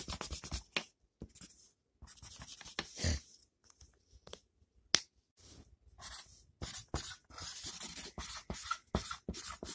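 Quick scratchy strokes of a drawing tool on paper, colouring in, with a couple of short pauses and one sharp click about five seconds in.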